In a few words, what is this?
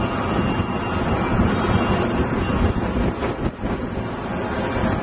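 wind noise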